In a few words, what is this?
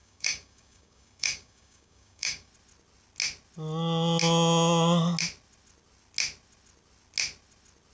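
finger snapping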